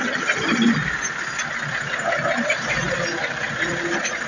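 Farm tractor's diesel engine running at idle, a steady mechanical hum.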